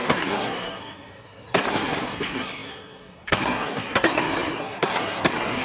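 Diwali firecrackers and fireworks going off. Three loud bangs come about a second and a half apart, each trailing off in a fading hiss. From about halfway there is steady crackling with many sharp pops.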